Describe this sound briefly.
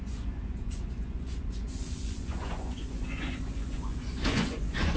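Cabin of a LiAZ 5292.67 city bus underway: steady low engine and road rumble with a steady hum.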